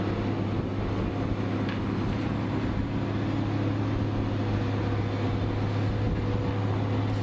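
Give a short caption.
Caterpillar excavator's diesel engine running steadily under load, a constant low drone, while its hydraulic demolition shear lifts a boat engine out of the wreck.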